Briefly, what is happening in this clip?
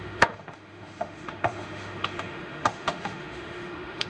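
Scattered light clicks and taps of a clear plastic storage container and plastic bags being handled on a kitchen countertop.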